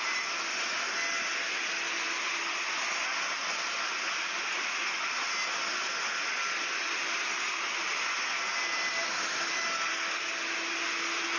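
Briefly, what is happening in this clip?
Maktec plunge router running at high speed on a guide-rail sled, its bit cutting into the wood; a steady high-pitched whine and hiss.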